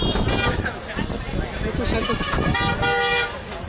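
A vehicle horn sounds one steady honk of about half a second near the end, over the chatter of a large crowd of men talking at once; a shorter, higher-pitched tone sounds right at the start.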